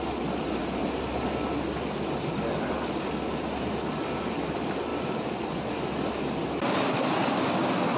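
Steady rush of a rocky mountain stream. About six and a half seconds in, it abruptly becomes much louder and brighter as a small waterfall splashing over rocks takes over close by.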